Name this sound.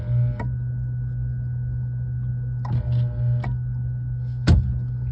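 refrigerator damper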